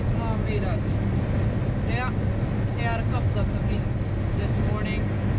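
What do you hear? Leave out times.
Semi-truck diesel engine and road noise droning steadily inside the cab at highway speed, with a person's voice talking over it on and off.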